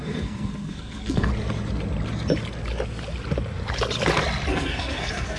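Water sloshing and splashing as a hooked fish is played up to a landing net held in the water, with a sharp knock about two seconds in.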